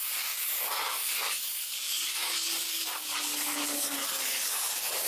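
Electric pressure washer's water jet spraying against concrete steps: a loud, steady hiss that starts abruptly just after the beginning.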